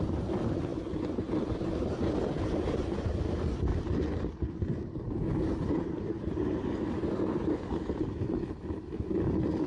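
Continuous rumbling rush of wind buffeting the phone's microphone, easing briefly about four seconds in.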